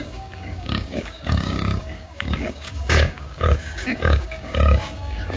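A sow and her piglets grunting, with short separate grunts coming about one or two a second.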